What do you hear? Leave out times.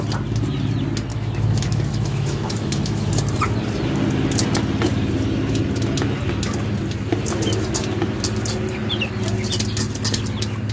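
Young chickens pecking rice from a metal bowl, a rapid irregular ticking of beaks on metal, with soft clucks and short peeps among them.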